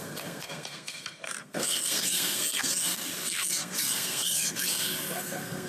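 Quick light hammer taps driving a nail into a hardwood tabletop, about four or five a second. Then a cordless drill boring into the wood, with high chirps rising and falling over it.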